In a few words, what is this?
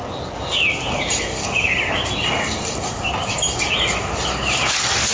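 animal calls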